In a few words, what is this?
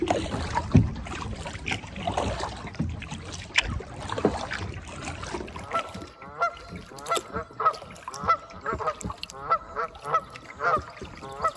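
goose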